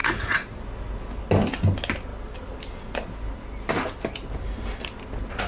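Hands handling small plastic and metal parts on the plastic tray of an EV battery power distribution unit: irregular light clicks and taps as pieces are picked up, set down and worked on.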